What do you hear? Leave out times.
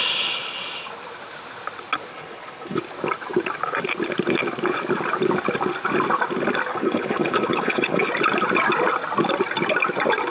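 Scuba diver breathing through a regulator underwater.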